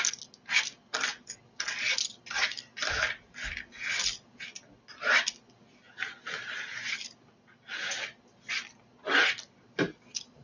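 Small cardboard game counters being scraped across a tabletop and dropped into a plastic zip bag: a run of short scrapes, light clatters and plastic rustles, about one or two a second.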